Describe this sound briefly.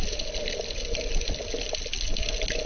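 Muffled underwater sound picked up by a submerged camera: water sloshing and bubbling as a snorkeler moves.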